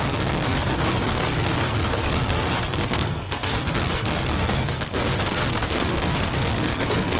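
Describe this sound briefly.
Valencian-style nocturna barrage: strings of firecrackers hung on overhead wire lines going off together, so densely that the bangs run into one continuous, overloaded din.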